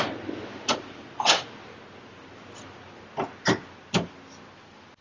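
About half a dozen separate clicks and knocks of parts being handled and set down while the dash is assembled, spaced irregularly over a quiet background. A steady mechanical whirr cuts off just at the start.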